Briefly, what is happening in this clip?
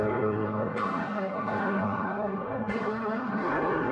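Full peal of large Grassmayr-cast bronze church bells swinging in the tower, heard up close.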